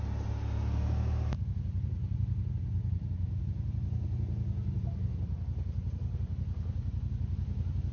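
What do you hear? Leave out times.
Side-by-side UTV engine running as it drives a trail, its pitch dropping and rising with the throttle.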